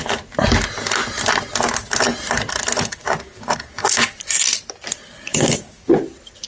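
Small screwdriver turning a screw out of a TV's sheet-metal back frame: a run of irregular metallic clicks and ticks. Near the end there are two louder knocks as the screwdriver is set down.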